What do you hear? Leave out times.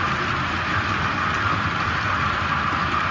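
Model train running on the layout's track.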